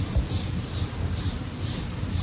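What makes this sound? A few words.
crunching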